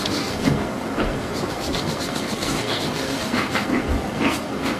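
Fingers scratching and rubbing on a hardwood floor: a run of faint, irregular scratches, quickening in the second half.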